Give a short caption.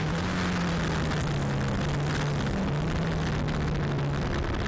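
Classic racing sidecar outfit's engine heard onboard at speed, its revs climbing and dropping again and again through the gears and corners, over a constant rush of wind noise.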